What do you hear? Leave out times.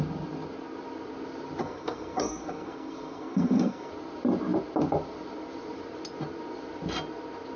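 Machined steel parts knocking and clinking against a steel plate as they are set down and moved by hand.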